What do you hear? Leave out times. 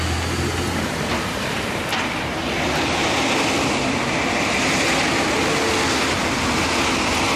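Road traffic at a railroad crossing.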